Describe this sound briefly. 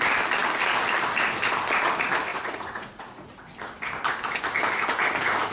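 Audience applauding in a hall.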